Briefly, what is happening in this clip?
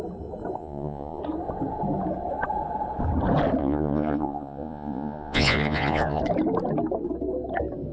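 Scuba diver breathing underwater through a regulator: a whistling hiss on each inhale.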